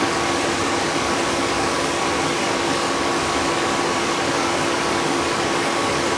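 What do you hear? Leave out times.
Interior noise of a city transit bus heard from the rear seats: an even, steady hiss with a constant hum that holds one pitch throughout.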